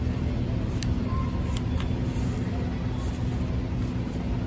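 Sheet of paper being folded and creased, giving a couple of sharp crackles over a steady low rumble with a faint hum.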